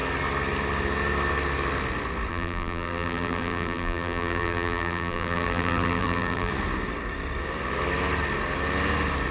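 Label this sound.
paramotor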